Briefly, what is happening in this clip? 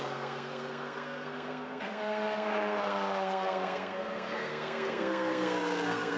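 BMW Z4 GT3's 4.4-litre V8 racing engine running hard, its pitch rising and falling through several accelerations and passes.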